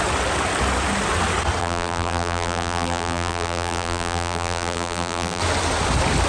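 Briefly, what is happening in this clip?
Water running steadily over rocks down a shallow man-made cascade.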